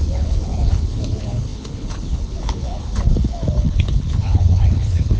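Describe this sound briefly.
Wind rumbling on the phone's microphone, with scattered light knocks.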